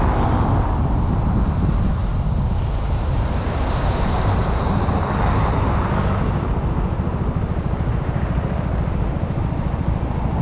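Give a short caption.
Car driving through city traffic: a steady road and engine rumble with wind on the microphone, and the noise swelling a few times as other traffic goes by.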